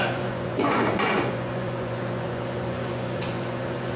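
Cookware clanking at a kitchen stove: three sharp clanks of pans or utensils in the first second and a half, the last the loudest, over a steady low hum.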